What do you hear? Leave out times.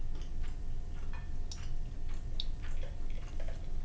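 Close-miked chewing and mouth sounds of someone eating, with many scattered short clicks and smacks, over a steady low hum.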